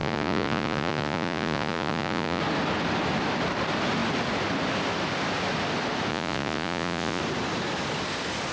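Loud, steady rushing noise with no separate hits on camcorder audio of a World Trade Center tower collapsing and its dust cloud sweeping down the street. It eases off slightly near the end.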